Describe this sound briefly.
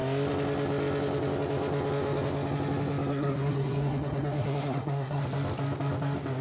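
Demolition-derby pickup trucks' engines revving hard.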